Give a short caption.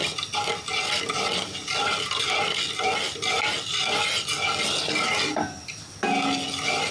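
Wooden spatula stirring and scraping milk and sugar around a non-stick wok in repeated strokes as the mixture is cooked down over low heat into condensed milk. The stirring stops briefly a few times.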